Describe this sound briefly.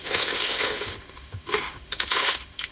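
Clear plastic sleeve crinkling and tearing as it is pulled open by hand, in faint, short irregular bursts.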